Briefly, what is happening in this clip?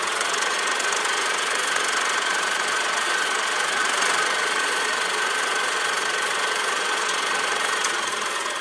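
A small machine running with a rapid, even clatter and a steady high tone.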